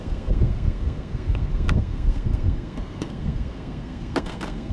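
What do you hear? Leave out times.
Strong wind buffeting the microphone, a loud low rumble throughout. A few sharp clicks of metal jewelry being picked up and set down on a car hood.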